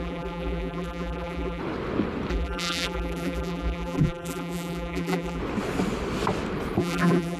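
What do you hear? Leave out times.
Scattered handling noises.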